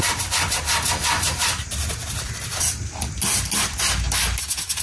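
Stiff detailing brush scrubbing a plastic engine cover in quick back-and-forth strokes, several a second, a scratchy rubbing, with a few harder strokes a little past the middle.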